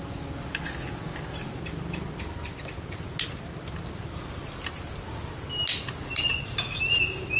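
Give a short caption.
Night insects, crickets, chirping steadily, with a few sharp clicks.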